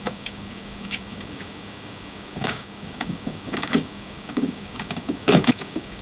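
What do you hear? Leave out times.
Sparse small clicks and taps of a metal hand tool handling a hook-up lead on the turret board.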